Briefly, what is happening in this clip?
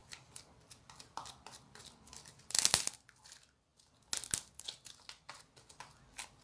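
Slime being stretched, pulled apart and squished by hand, making sticky clicks and crackles as it tears and sticks.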